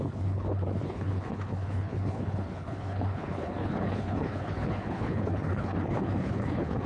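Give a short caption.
Wind buffeting the microphone over a steady low engine-like hum.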